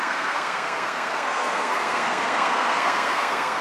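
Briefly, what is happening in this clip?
Road traffic on a wide multi-lane road.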